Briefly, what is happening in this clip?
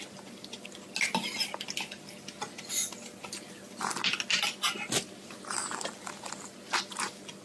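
A spoon clinking and scraping against a small metal bowl of soup vegetables in scattered, irregular strokes.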